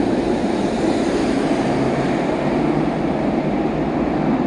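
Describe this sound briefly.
Fukuoka City Subway Nanakuma Line linear-motor train pulling out of an underground station platform: a steady rolling rumble and rush of the moving cars.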